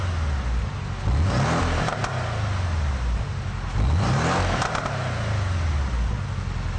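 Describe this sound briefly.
Porsche 718 Boxster S turbocharged flat-four engine revved through its exhaust with the valve open.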